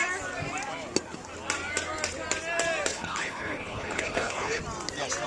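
Several voices talking and calling over one another, the chatter of spectators and players around a youth baseball field, with a couple of brief sharp clicks.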